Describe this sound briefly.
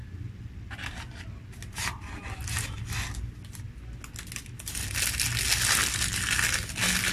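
Paper food wrapper around a McDonald's rice serving being crinkled and torn open.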